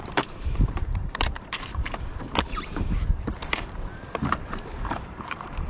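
Irregular sharp clicks and knocks, about a dozen, from gear being handled aboard a fishing kayak, over low water and wind noise.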